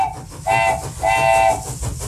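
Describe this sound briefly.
Steam locomotive chime whistle blowing three blasts, long, short, long, over steady train running noise.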